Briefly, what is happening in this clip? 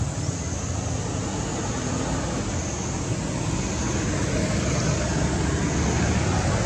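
Steady low rumbling background noise with a hiss above it and no distinct events.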